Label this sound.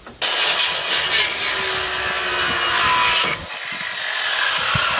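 power saw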